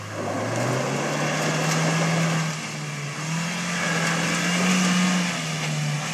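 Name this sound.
vehicle engine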